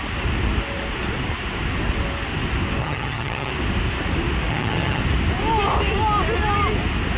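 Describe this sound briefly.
Steady roar of Niagara's Horseshoe Falls plunging into the gorge, mixed with wind on the microphone.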